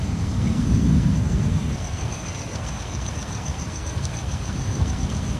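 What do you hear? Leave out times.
An insect trills steadily, a high, rapidly pulsing note, over a low rumble of wind on the microphone.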